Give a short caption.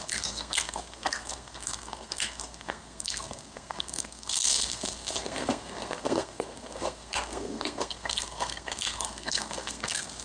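Close-miked eating of flaky egg tarts: biting and chewing with many fine pastry crackles and wet mouth clicks.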